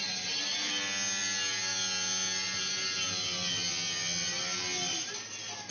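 Angle grinder with a cut-off wheel cutting through a steel exhaust pipe, a steady high motor whine with grinding that eases off in the last second as the cut finishes.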